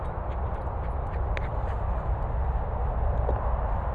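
Wind buffeting the microphone in an open field: a steady low rumbling noise, with a few faint clicks.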